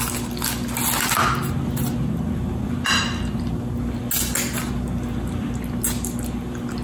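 Saucy stir-fried gopchang sliding and plopping out of a plastic takeout container onto a ceramic plate: soft wet squishing, with a few sharp clicks of container or food against the plate, over a steady low hum.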